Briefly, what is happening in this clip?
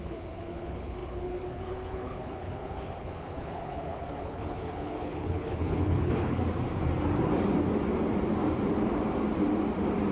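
Hong Kong MTR M-train metro car running in service, heard from inside by the doors: a steady rumble of wheels on rail.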